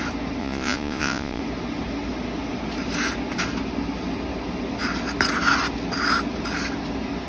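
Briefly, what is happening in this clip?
Wooden craft stick scraping wet Resincrete mix out of a paper cup.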